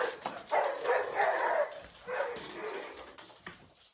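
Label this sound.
dog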